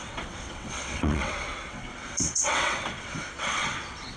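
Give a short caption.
A 24 kg kettlebell being worked through one-arm long-cycle reps on a wooden platform.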